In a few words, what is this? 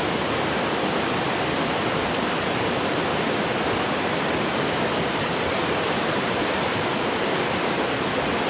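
river rapids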